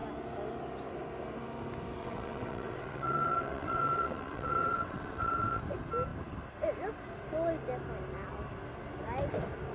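John Deere excavator's diesel engine running steadily, with its travel alarm sounding a run of five evenly spaced, high beeps a little over two and a half seconds in.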